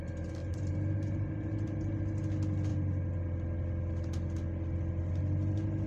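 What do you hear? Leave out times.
Bus interior with a steady, multi-tone whine from a fan.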